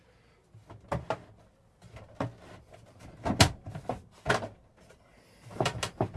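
Plastic rear housing of a Philips CM8833-II CRT monitor knocking and clicking as hands push and tug at it to work it loose: a string of sharp knocks about a second apart, with a quick cluster of them near the end.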